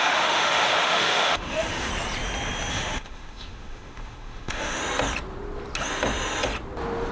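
A power drill/driver running steadily for under two seconds and cut off abruptly, followed by a string of short, different work sounds joined by hard cuts.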